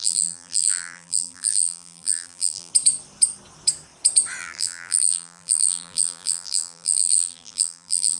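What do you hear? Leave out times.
Palm squirrel chirping.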